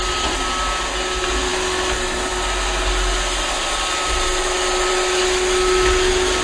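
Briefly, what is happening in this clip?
Roomba robot vacuum cleaner running steadily: an even whirring hiss with a thin motor whine that comes and goes.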